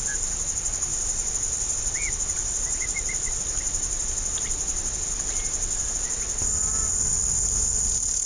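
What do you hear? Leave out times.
Steady high-pitched insect stridulation in reedy wetland, with faint short bird chirps here and there.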